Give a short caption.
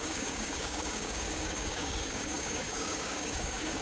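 Steady trickle of a small stream, under a thin, steady high whine.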